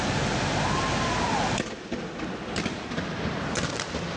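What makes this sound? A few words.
fireworks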